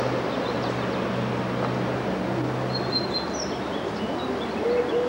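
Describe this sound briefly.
Birds in the trees.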